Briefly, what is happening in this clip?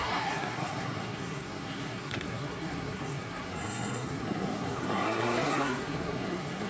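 Steady city street traffic noise from cars and motorbikes.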